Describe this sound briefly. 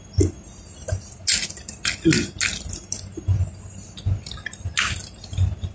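A person chewing a breaded chicken nugget with the mouth close to the microphone: irregular short crunching and clicking noises, a few much louder than the rest.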